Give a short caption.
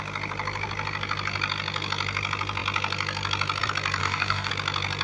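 Tractor engine running steadily, with a low, even drone and a rapid clatter.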